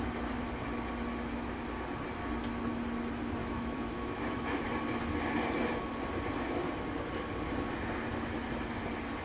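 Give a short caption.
JR East 205 series electric train running between stations.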